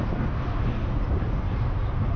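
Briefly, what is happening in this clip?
Steady road rumble of a sightseeing road train on the move, its engine and tyres running on city streets.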